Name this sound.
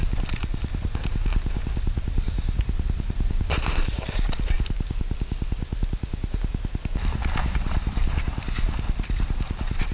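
footsteps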